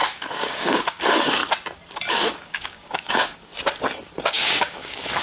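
Close-miked biting and chewing of sauce-coated enoki mushrooms: irregular wet mouth clicks, with a few longer hissing bursts.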